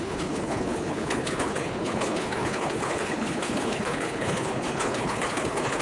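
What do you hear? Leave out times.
A train of R42 subway cars passes at speed on elevated track without stopping: a loud steady rumble with a rapid clatter of wheels over rail joints.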